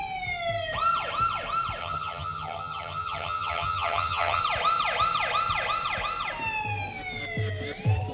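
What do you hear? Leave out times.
Police car siren sample played over loudspeakers.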